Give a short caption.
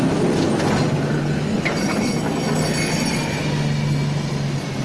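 PCC streetcar sound: a steady running hum.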